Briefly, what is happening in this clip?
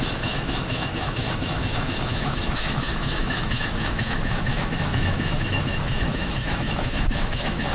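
Antique model horizontal steam engine (2-inch bore, 2½-inch stroke, governed by a ball governor) running steadily, with rapid, evenly spaced hissing exhaust chuffs and the whir of its moving parts.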